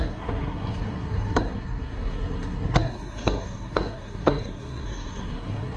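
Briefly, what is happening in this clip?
Butcher's cleaver chopping beef and bone on a wooden stump chopping block: about eight sharp chops at uneven intervals.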